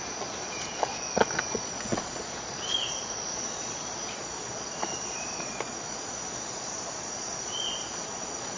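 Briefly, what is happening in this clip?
Steady high-pitched insect drone.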